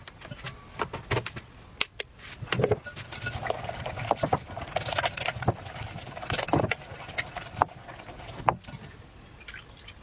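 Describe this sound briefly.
Kitchen handling sounds: irregular clinks and knocks of a wire whisk against a glass mixing bowl of batter and of a crepe maker and bowls being set down on a wooden board.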